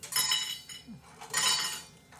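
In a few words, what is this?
dishes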